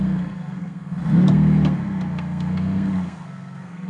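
Mitsubishi Pajero 2's 3.5-litre V6 engine revving under load while driving over sand bumps; the engine note rises about a second in, holds, and eases off near the end. A few sharp ticks are heard in the middle.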